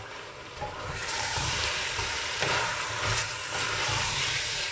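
Cut zucchini being stirred into hot fried masala in a metal pot: sizzling that swells about a second in, with the spatula's repeated strokes against the pot.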